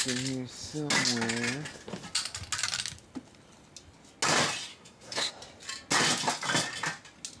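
Spray paint cans: the mixing ball rattling and clinking as a can is shaken, and short bursts of spray hiss.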